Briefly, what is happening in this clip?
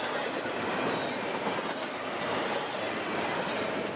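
Intermodal freight cars rolling past at speed close by: a steady rush of steel wheels on rail with a regular clickety-clack as the wheels cross rail joints.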